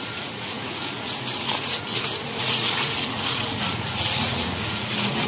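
Wet squishing and plastic rustling as a gloved hand mixes raw pork cubes in a soy sauce and calamansi marinade in a stainless steel bowl.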